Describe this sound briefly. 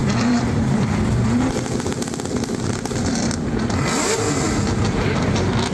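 Modified cars' engines held on two-step launch-control rev limiters, a loud rapid crackle of exhaust pops and bangs over the running engines.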